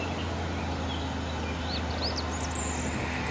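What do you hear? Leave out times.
Eight-wheel tipper truck's diesel engine running steadily as it raises its hydraulic tipper body, with birds chirping faintly above it.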